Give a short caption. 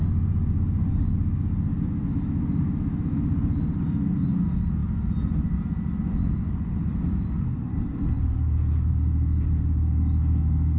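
Diesel railcar heard from inside the cabin: the engine runs steadily under power with a low drone that shifts pitch a couple of times.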